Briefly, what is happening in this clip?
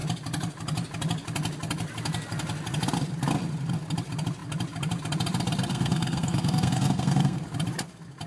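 Indian Chief motorcycle's V-twin engine running under way.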